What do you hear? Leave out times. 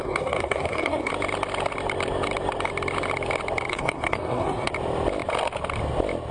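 BMW F 800 GS parallel-twin engine running throughout, heard from the bike's own camera.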